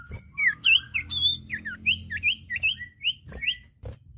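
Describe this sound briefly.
Common iora calling.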